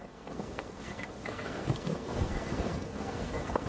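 Rustling and wind noise on the microphone, a rough steady rush with low rumbles, while a person climbs into a car's driver's seat with the camera.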